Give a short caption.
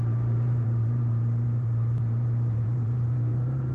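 Mercury F150 four-stroke outboard fitted with a water-jet lower unit, driving a six-metre boat at speed, heard from the helm.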